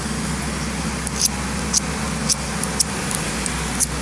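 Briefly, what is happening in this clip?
Steady low rumble of cars and road traffic moving slowly past.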